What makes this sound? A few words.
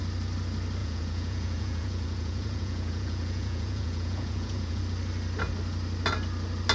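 differential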